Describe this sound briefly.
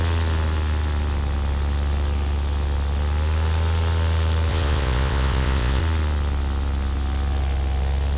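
Paramotor engine and propeller running steadily close to the pilot, its pitch rising and falling a few times.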